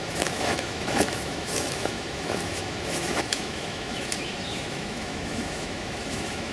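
Scattered sharp cracks and rustles: a boot scuffing bare forest soil, then dry dead twigs being snapped off a tree by hand.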